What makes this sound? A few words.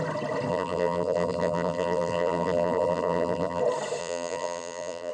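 air bubbles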